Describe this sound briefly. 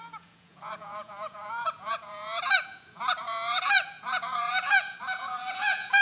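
Goose call blown in a competition calling routine.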